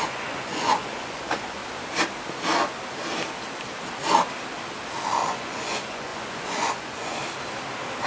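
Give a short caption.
Fine-tip pen scratching across paper in a dozen or more short, quick sketching strokes, irregularly spaced, over a faint steady hiss.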